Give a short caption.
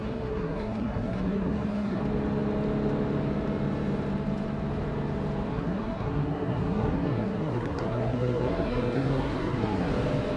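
A 2002 Porsche 911 Turbo's twin-turbo flat-six engine pulling hard on a track lap, heard from inside the car with road noise; the engine note holds steady for a long stretch.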